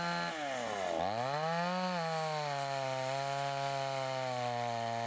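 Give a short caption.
Two-stroke chainsaw cutting through a mango log. Its engine pitch dips sharply several times as the chain bites and picks back up between.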